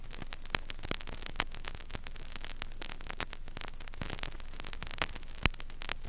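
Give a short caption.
Vinyl record surface noise from a blank stretch of groove: steady hiss with many irregular crackles and pops, over a low hum.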